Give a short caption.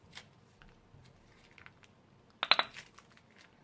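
Slime being squeezed out of a plastic piping bag: scattered small pops and crackles of air and slime leaving the tip.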